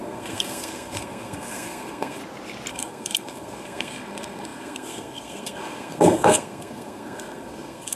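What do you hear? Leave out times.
Scattered sharp clicks and taps of plastic toy pieces being handled.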